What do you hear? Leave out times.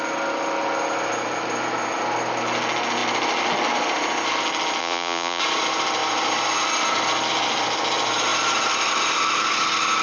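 Bandsaw running and cutting along a curved line through a thick wooden table-leg blank, a steady loud sawing noise.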